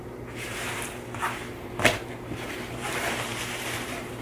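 Paper towels rustling and crinkling as they are handled on a table, with a few light knocks, over a steady low hum.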